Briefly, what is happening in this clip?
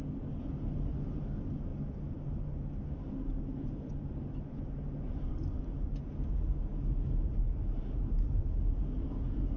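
Car cruising at a steady speed, heard from inside the cabin: an even low rumble of road and engine noise with a faint steady drone.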